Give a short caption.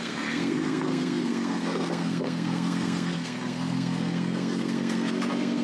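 Jeep Wrangler Rubicon engine running at low revs while crawling over rock.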